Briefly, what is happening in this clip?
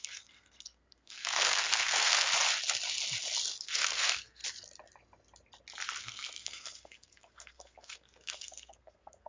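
Plastic takeout packaging being handled.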